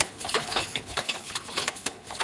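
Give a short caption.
Automatic disposable medical face-mask production line running, a fast continuous mechanical clatter of many quick clicks from its feeding, folding and welding stations.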